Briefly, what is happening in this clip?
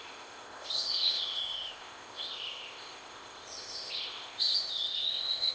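Several birds singing and calling.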